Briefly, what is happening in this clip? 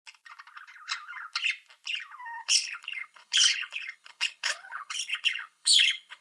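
Budgerigars chattering: a steady stream of short, sharp squawks and chirps, with quieter warbling in between.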